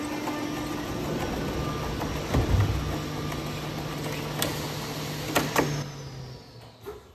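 Electric drive motors of a 1:6 scale all-metal M26 Pershing model tank running steadily under the clatter of its metal tracks, with a heavy thump about two and a half seconds in as the tank comes down off a wooden pallet onto concrete. A few sharp metal clanks follow near the end before the sound fades out.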